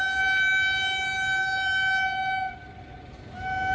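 Locomotive horn of an approaching goods train: one long steady blast that breaks off about two and a half seconds in, then a second long blast starting near the end.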